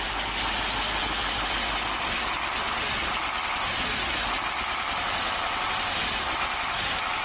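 KamAZ truck diesel engine idling steadily on its first start after installation. The owner says it shakes all over and puts this down to valves and injection timing that have not yet been adjusted.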